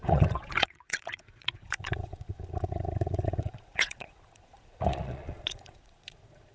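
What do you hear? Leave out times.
Underwater sound picked up by a GoPro in its waterproof housing.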